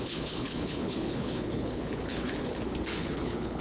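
Handheld spice shaker shaken in quick, even strokes, about five a second, sprinkling dry rub onto raw brisket and foil; the shaking thins out and fades in the second half.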